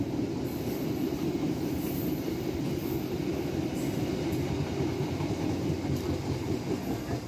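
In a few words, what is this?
train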